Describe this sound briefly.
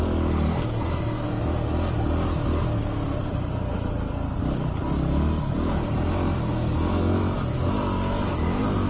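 Yamaha WR250R dual-sport motorcycle's 250 cc single-cylinder four-stroke engine running under way, its pitch rising and falling as the throttle is opened and closed.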